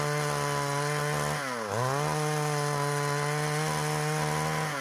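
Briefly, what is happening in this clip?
Stihl MS 382 two-stroke chainsaw ripping lengthwise along a log under full throttle.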